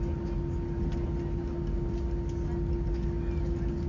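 Steady cabin drone inside an Airbus A320 airliner: low rumble of engines and airflow with a constant hum over it.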